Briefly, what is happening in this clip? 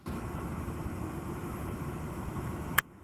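Steady hum of distant road traffic.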